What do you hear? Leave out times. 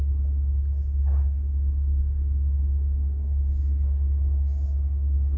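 A steady low hum.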